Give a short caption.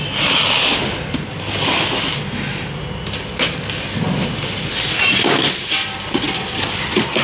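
Cardboard fireworks boxes being handled and opened by hand: scattered knocks and taps with short rustles of the cardboard flaps.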